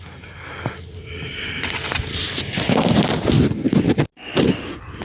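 Irregular scuffs, rustles and light slaps as a just-caught roach is handled and flaps on dry, trampled riverbank mud, starting about one and a half seconds in.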